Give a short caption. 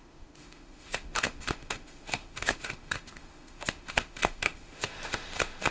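A deck of oracle cards being shuffled by hand.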